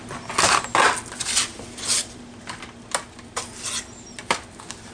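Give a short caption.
Dry, brittle oven-ready lasagna sheets clicking and clattering against each other and their cardboard box as they are pulled out and handled, with the box rustling.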